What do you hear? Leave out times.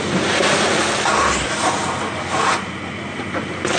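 Snowboards slapping onto a water-jump pool.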